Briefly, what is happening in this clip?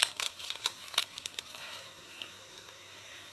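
Kitchen knife working on the head of an African sharptooth catfish: irregular clicks, crunches and short scrapes of the blade against jaw and skull bone as the head is opened up. A steady low hum runs underneath.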